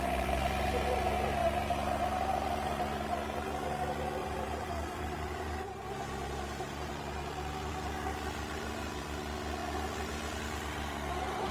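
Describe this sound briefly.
Diesel engines of a John Deere 5210 GearPro and a Swaraj 744 tractor running hard under load as the two pull against each other in a tug-of-war.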